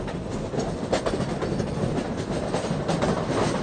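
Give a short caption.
Meter-gauge train running, its wheels clattering over the rail joints: a steady rumble with sharp, irregular clicks.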